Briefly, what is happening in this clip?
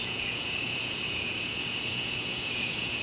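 Night chorus of insects, crickets trilling steadily at two high pitches, with another high call that keeps switching on and off.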